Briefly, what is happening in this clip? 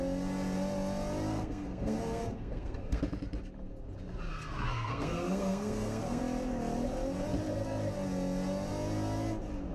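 Rally car engine heard from inside the cabin under hard driving, its pitch repeatedly climbing and dropping sharply at each gear change.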